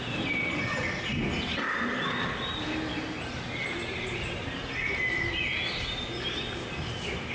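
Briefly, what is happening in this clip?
Dancers' bare feet thudding on a wooden floor, with a few sharp knocks.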